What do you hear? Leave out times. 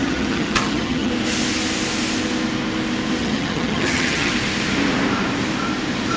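Engine lathe and workshop machinery running with a steady hum.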